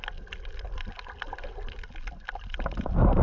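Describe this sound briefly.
Water heard underwater through a GoPro's housing: muffled, uneven sloshing and gurgling with low rushes as the camera moves through the water.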